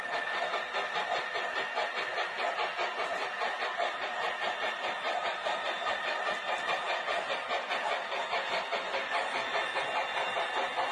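Model steam locomotive and coaches running past on the layout track: a steady whine with rapid, rhythmic clicking of the wheels over the rails.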